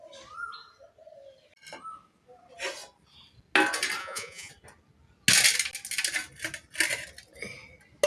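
Metal utensils scraping and clinking against a steel pan or bowl in a run of short, irregular bursts, the loudest a little past halfway and near the end. A bird calls faintly near the start.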